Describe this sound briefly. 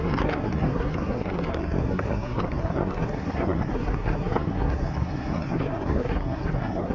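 Wind buffeting the microphone held out of a moving passenger train, over the steady rumble of the carriage running on the rails, with scattered clicks.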